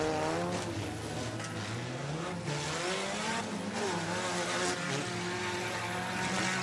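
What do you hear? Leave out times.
Several demolition derby cars' engines revving hard and easing off, their overlapping engine notes rising and falling.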